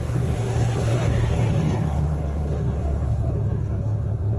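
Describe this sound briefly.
A Jeep drives past close by on a dirt track and away.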